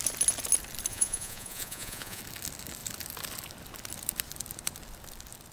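Small wood campfire crackling, with many sharp clicks and pops. A thin high whistle sounds during the first second and a half.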